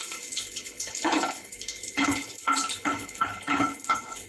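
Cinnamon stick and bay leaf sizzling as they go into hot oil in a ceramic-coated frying pan. About two seconds in, a spatula starts stirring them, scraping and tapping against the pan in quick strokes, about four a second.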